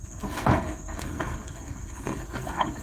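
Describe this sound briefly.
Sledgehammer blows on an old metal grill.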